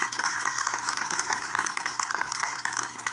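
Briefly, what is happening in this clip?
Audience applauding.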